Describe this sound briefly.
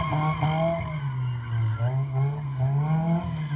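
Turbocharged Acura's four-cylinder engine revved hard and held up as the car spins donuts, pitch rising and falling again and again, with squealing tyres.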